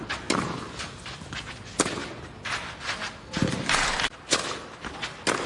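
Tennis balls being struck by rackets in a baseline rally on a clay court. There are sharp pops about every second to second and a half, six in all, over the low hum of the crowd.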